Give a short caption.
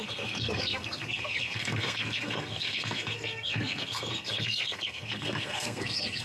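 A flock of chicks and ducklings peeping together: a dense, unbroken chorus of short high chirps, many falling in pitch.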